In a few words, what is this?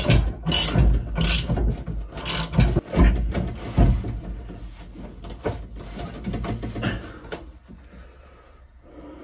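ratchet wrench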